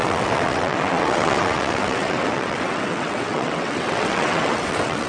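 Sea surf washing steadily onto a beach, easing slightly near the end.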